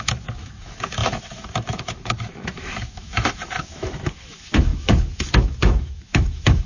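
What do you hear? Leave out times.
Light plastic clicks and handling noise in a car's interior.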